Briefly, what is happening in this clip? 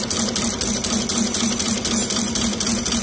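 CNC brush tufting machine running, a fast, steady mechanical clatter as its tufting head punches bristle tufts into plastic toilet-brush heads.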